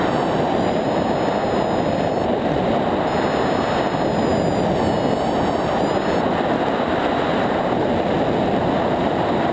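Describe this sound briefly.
Steady, loud wind rush of the airflow over a GoPro camera on a hang glider's control bar in flight. It is an even, low rushing noise throughout.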